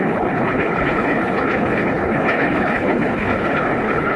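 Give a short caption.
Steam train running on the rails, a steady, dense rumble and clatter from an old tape recording, dull with no treble.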